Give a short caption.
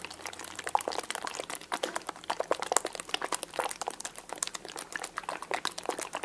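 Small water-filled squishy balls squeezed and worked in both hands close to the microphone, making a continuous dense patter of wet squelches and fine clicks.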